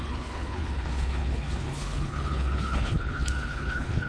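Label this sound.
siren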